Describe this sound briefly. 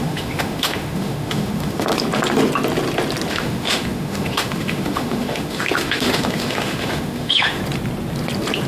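Budgerigar bathing in a shallow plastic tub of water, splashing in several bursts of small flicks and patters.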